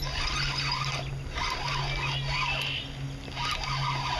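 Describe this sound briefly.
Fishing reel being cranked to retrieve a topwater mouse lure.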